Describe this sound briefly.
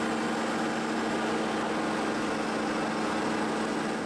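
Diesel engines of large farm tractors and a wheel loader running under load while spreading and compacting chopped maize on a silage clamp.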